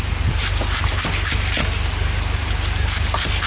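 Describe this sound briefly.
Cleaver slicing through a peeled pineapple and knocking on a wooden chopping block: a string of short, uneven cuts and taps, over a steady low hum.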